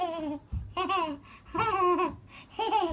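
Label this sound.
baby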